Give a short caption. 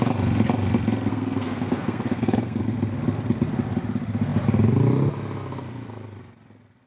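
Modified underbone motorcycle with an open 'bomba' exhaust running with a steady low drone, revved up a few times so its pitch rises.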